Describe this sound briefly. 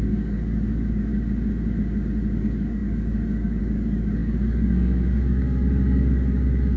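Ursus C-355 tractor's four-cylinder diesel running steadily under heavy load while pulling a two-furrow plough through hard ground.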